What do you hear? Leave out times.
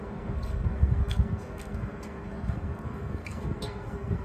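Two people eating rice and curry with their hands from metal plates: wet squelching as the rice is mixed and squeezed, chewing and lip smacks.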